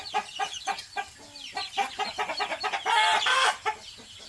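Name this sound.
bird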